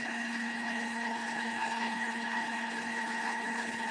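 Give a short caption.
Peterbilt garbage truck with an Amrep automated side-loader arm working a green-waste cart.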